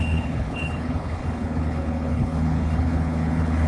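Engine of a pneumatic rubber-tyre asphalt roller running steadily as it works across fresh asphalt, a low even hum, with two short high beeps in the first second.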